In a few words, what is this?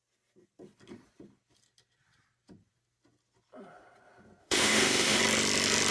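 cordless drill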